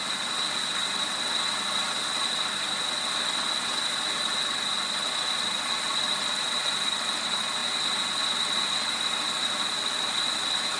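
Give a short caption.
WARCO lathe running with a milling cutter in the chuck cutting a tenon on a metal tool-post block: a steady machining noise with a constant high whine.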